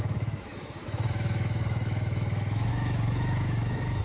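Motorcycle engine running at low riding speed, its firing pulses steady; the throttle eases off about half a second in and opens again about a second in.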